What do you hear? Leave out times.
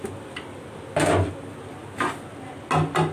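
Kitchen clatter: about five sharp knocks of hard kitchenware being handled.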